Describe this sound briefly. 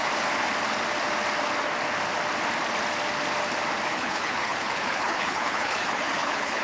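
Shallow river water running steadily over stones, an even rushing noise.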